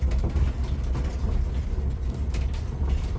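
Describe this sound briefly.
Tourist road train rolling over cobblestones: a steady low rumble with scattered rattling clicks from the carriages.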